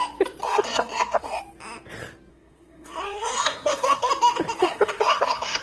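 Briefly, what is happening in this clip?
Babies laughing in repeated giggling bursts that rise and fall in pitch; after about half way a different baby's louder laughter mixes with a small dog barking.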